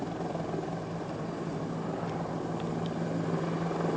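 Distant helicopter heard as a faint, steady rotor and engine drone, growing slightly louder near the end as it comes back toward the listener.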